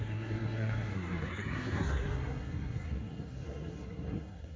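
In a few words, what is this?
car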